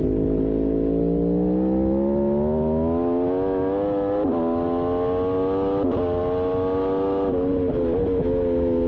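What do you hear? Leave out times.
Aprilia RSV4 1100 Factory V4 engine at race pace, heard onboard.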